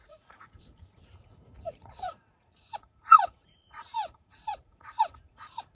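A dog whining in a string of short yelping cries, each falling in pitch, about two a second, starting about two seconds in.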